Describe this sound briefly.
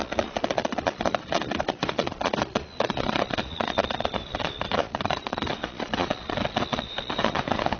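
Fireworks going off in a dense, unbroken run of rapid crackling and bangs.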